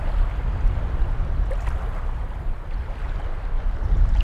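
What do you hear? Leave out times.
Shallow waves washing over a sandy shore.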